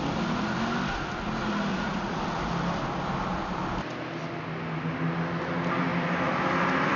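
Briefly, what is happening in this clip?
Car engine running at a steady pitch, heard from inside the cabin while driving through a road tunnel.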